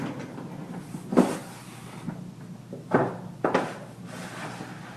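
Large sheets of chart paper being flipped over to the next page, with rustling and three sharp crackles of the paper.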